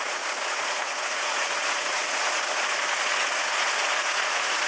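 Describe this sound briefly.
Steady rushing noise of a helicopter in flight with a constant mid-pitched hum.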